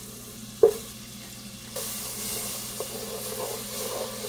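Butter sizzling as it melts and foams in a hot pot while a wooden spoon stirs it. A single sharp knock comes about a second in, and the sizzle grows louder about two seconds in, then cuts off just before the end.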